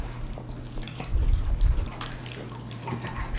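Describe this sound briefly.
Wet chewing and mouth sounds of people eating crispy fried catfish and green beans, with scattered crackles of the fried breading and a few dull knocks.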